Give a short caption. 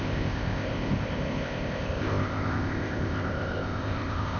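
Hero Xtreme 160R's single-cylinder engine running hard on a race lap, under heavy wind rush over the camera microphone.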